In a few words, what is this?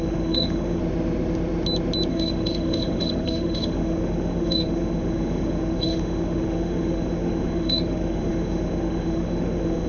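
scanner beep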